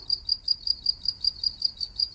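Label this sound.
cricket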